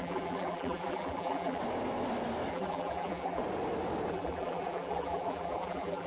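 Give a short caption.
A freight train of empty double-deck car-carrier wagons rolls past at speed.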